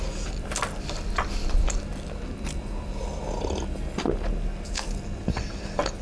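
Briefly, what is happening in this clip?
A person biting and chewing a chicken burger close to the microphone: irregular crisp clicks and wet mouth smacks throughout.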